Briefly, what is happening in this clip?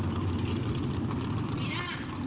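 A drag car's engine idling steadily with a low, even rumble, under crowd voices.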